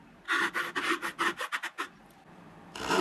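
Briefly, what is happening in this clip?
Fine-toothed hand saws cutting hardwood for a mitred dovetail joint: quick, even back-and-forth strokes in runs, broken by several short pauses.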